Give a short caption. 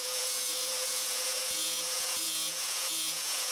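Electric angle grinder running at a steady whine while its grinding disc grinds the cutting edge of a steel mower blade, with a continuous scraping hiss of abrasive on metal as the edge is sharpened.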